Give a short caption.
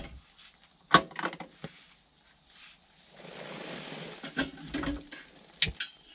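Knocks and clatter of cookware being handled.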